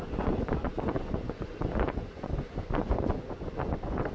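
Passenger train running at speed, heard from inside the carriage: a steady rumble with dense rattling and clatter, and wind buffeting the microphone.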